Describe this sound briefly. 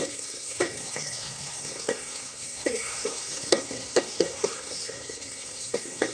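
Sliced onions sizzling in hot oil in a metal pot, with a steady hiss. They are stirred with a spatula that scrapes and taps against the pot.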